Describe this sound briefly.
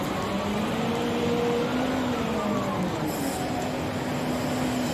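Volvo L350H wheel loader's diesel engine working under load, its pitch rising and falling a few times as the boom lifts a full bucket of gravel and tips it into an articulated dump truck.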